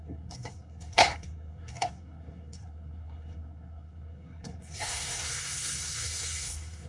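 Kitchen faucet running into a measuring cup for about two seconds, a steady hiss of water that starts about four and a half seconds in and cuts off. Earlier, two sharp knocks about a second apart.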